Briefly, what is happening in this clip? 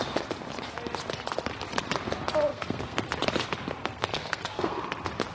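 Rapid, faint footsteps of players stepping quickly through an agility ladder and sprinting off across a hard court: a dense patter of light taps.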